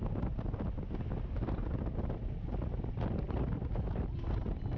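Wind buffeting hard on the microphone of a moving Harley-Davidson Street Glide motorcycle, with its V-twin engine running underneath.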